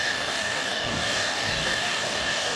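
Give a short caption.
The F-35A Lightning II's single Pratt & Whitney F135 turbofan running at taxi power as the jet moves along the taxiway.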